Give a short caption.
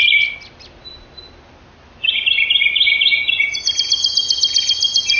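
Songbirds singing in a spring chorus. Several birds overlap.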